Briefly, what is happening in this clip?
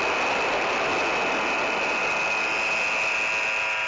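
Small engine of a motorised hang glider running steadily in flight: a constant, high-pitched buzzing drone, mixed with air rushing past.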